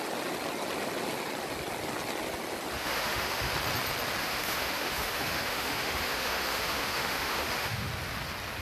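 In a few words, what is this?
rain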